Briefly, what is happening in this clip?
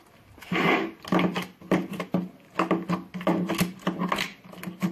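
Slime being pressed and poked against a tabletop with the fingers.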